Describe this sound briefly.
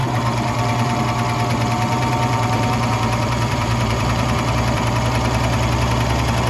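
Baby Lock Vibrant serger running steadily as it overlocks a seam through two layers of stretch knit fabric.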